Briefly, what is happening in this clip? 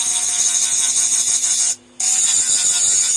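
A steel snap-off utility knife blade grinding against sandpaper on a hard-disk platter spun by the drive's 5400 RPM spindle motor, throwing sparks: a loud, hissing grind.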